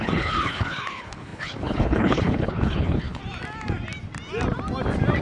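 Young footballers' high voices shouting and calling out during play, several overlapping, over a loud low rumbling noise that swells from about one and a half seconds in.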